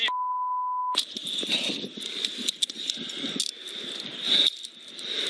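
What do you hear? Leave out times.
Body-worn camera handling noise: clothing and gear rustling and jangling as the officer moves.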